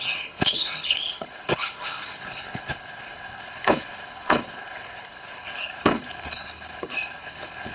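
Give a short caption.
Knife chopping the toe tips off raw chicken feet on a wooden chopping board.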